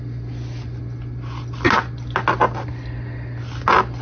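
A kitchen knife cutting through fresh mushrooms and striking a plastic cutting board. There is one sharp knock a little before two seconds in, three quick knocks just after it, and another, slightly longer, cut near the end.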